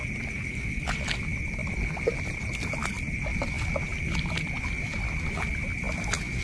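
Night-time rice-field ambience: a steady, unbroken high-pitched insect drone with scattered faint clicks over a constant low rumble.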